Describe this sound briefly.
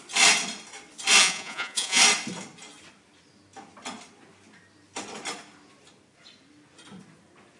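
Metal clanking and rattling from a chain hoist over a freshly cast bell in its casting pit.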